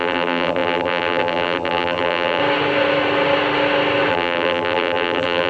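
Hydraulic cylinder honing and testing machine running steadily, its motor giving a constant hum with a haze of mechanical noise.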